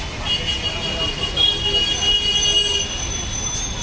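Roadside street noise: a steady low traffic rumble with people talking in the background, and a thin high whine for a couple of seconds in the middle.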